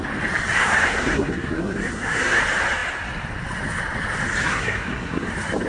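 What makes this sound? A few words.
waves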